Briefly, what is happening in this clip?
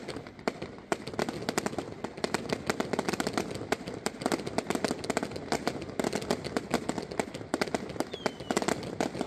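Aerial fireworks display.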